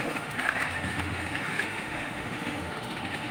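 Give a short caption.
A steady mechanical hum with scattered light knocks and rustles as frozen ponyfish are handled in a plastic-lined cooler box.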